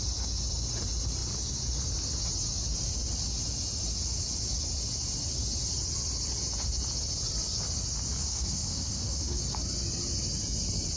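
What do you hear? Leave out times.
Steady high-pitched chorus of night insects such as crickets, over a low background rumble.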